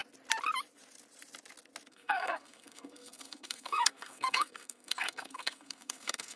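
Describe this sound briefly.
High-pitched animal calls.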